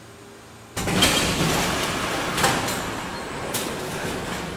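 Mobile launcher swing arms releasing from the Space Launch System rocket and swinging away: a sudden loud rush of noise starts about a second in, with three sharp knocks in it, then slowly eases off.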